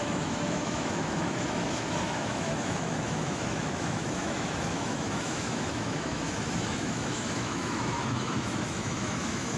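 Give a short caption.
Rio de Janeiro Metro subway train running along an underground station platform: a steady, loud rumble of steel wheels on rail.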